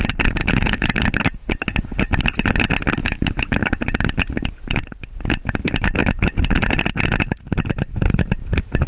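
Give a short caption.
Water splashing and sloshing against a camera strapped to a swimming border terrier's back as the dog paddles, a dense, irregular crackle of knocks and rumbles. It starts abruptly as the dog goes into the water.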